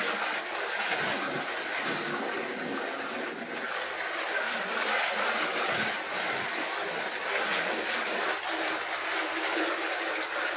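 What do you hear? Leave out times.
Plasterer's hand floats rubbing grainy rendering (Reibeputz) on a wall.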